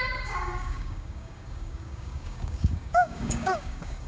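A toddler's high-pitched squeal that ends about half a second in, then low rumbling with one sharp thump from the trampoline, and two short high yelps near the end.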